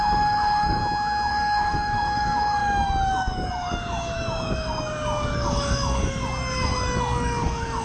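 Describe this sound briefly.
Fire truck sirens sounding while the truck drives.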